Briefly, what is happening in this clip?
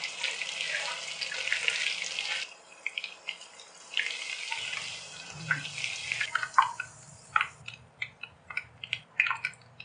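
Boneless chicken pieces in a cornflour batter deep-frying in hot oil, with a dense crackling sizzle.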